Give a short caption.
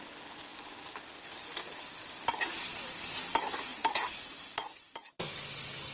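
Chicken pieces and masala frying in a metal karahi, a steady sizzling hiss, with a metal ladle clicking and scraping against the pan as it is stirred.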